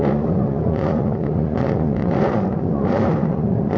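Several vintage racing motorcycles riding past at low speed, their engines running with repeated surges of revving.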